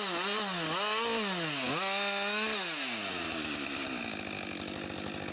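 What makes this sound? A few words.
chainsaw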